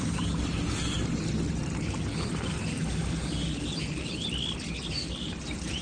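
Water splashing and sloshing as a mass of fish thrash in shallow muddy pond water, with birds chirping now and then.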